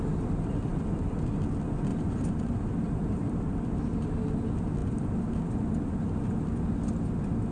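Steady cabin noise inside an Airbus A319 airliner during its descent: a low rumble of the jet engines and the air rushing past the fuselage, with a faint steady hum.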